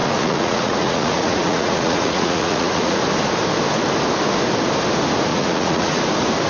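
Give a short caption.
Whitewater rapids rushing over a boulder ledge.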